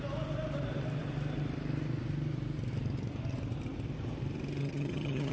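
Steady low rumble of outdoor background noise, with a faint held tone that fades about half a second in.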